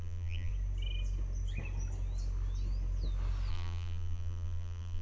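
Small birds chirping in short calls and quick slurred whistles over an insect's steady high buzz, with a steady low rumble underneath.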